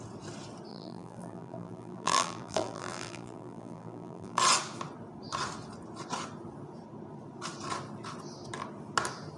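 Kitchen knife chopping vegetables on a plastic cutting board: irregular sharp knocks of the blade on the board, the loudest about one and a half and four and a half seconds in, over a steady low background noise. Near the end the sound cuts off abruptly and a steady hiss follows.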